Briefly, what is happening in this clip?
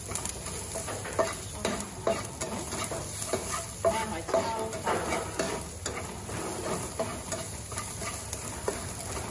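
Chopped onion and garlic sizzling in oil in a nonstick wok as they fry toward golden brown, stirred with a spatula that scrapes and knocks against the pan at irregular moments.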